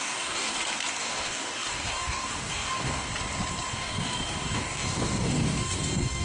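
Custom LEGO model trains running on plastic track, their motors and wheels making a steady mechanical rattle that grows louder from about one and a half seconds in as the trains draw nearer.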